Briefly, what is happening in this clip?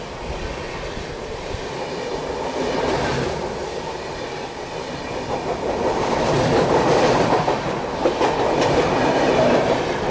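An express train's coaches passing on the adjacent track at close range, heard from the open door of a moving coach.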